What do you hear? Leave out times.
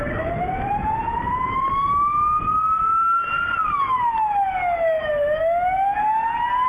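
Emergency vehicle siren wailing, its pitch slowly rising and falling, about two full up-and-down cycles, over a dense low background noise.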